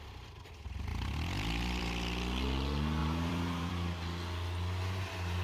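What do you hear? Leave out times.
Sonalika GardenTrac compact diesel tractor's engine revving, its pitch rising and falling again and again as the tractor is driven up onto its rear wheels in a wheelie.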